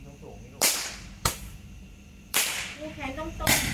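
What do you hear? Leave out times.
Handheld multi-shot firework on a stick, a Roman candle-style tube, firing shot after shot.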